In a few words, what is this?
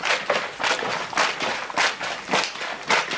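liquid sloshing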